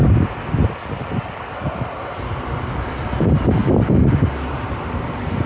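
Wind buffeting a phone's microphone in two low, rumbling gusts, one at the start and one about three and a half seconds in, over a steady outdoor background.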